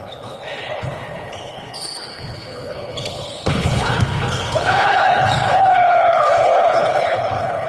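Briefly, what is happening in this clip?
Volleyball rallies in an echoing gym: sharp smacks of the ball being hit.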